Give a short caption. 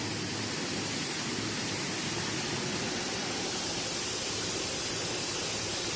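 Pine nut shelling machine running, a loud steady rushing noise as the nuts are cracked and pass through it.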